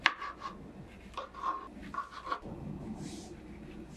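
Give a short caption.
A kitchen knife slicing fresh figs on a plastic cutting board: scattered soft taps and clicks as the blade meets the board and the fruit is handled.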